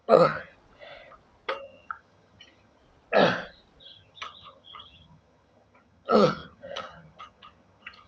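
A man breathing out hard with a short grunt on each rep of a chest-supported dumbbell row. There are three forceful exhales, about three seconds apart, each falling in pitch. Small metallic clicks and clinks from the plate-loaded dumbbells come between them.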